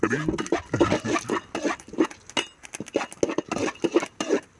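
Metal ladle stirring and scraping dry-roasting dal in an aluminium kadai, with quick repeated clinks and scrapes of metal on metal.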